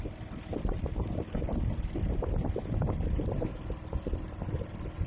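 A small motorboat under way: a steady low rumble with wind noise, and irregular knocks and rattles every second or so.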